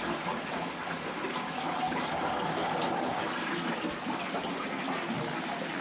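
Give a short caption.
Aquarium drain water gurgling and rushing down dual external Durso standpipe overflows into the sump, loud and flush-like, with air drawn in through holes in the tees churning into the flow.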